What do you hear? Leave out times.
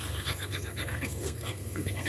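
A dog panting faintly, with scattered short rustles and clicks as it rolls in the grass.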